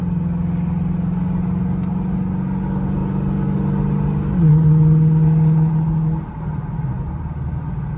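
Sixth-generation Camaro's engine and exhaust heard from inside the cabin while driving: a steady drone. About four and a half seconds in, its pitch steps down and it gets louder, then eases off about two seconds later.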